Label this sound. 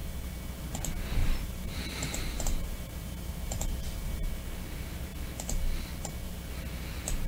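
computer mouse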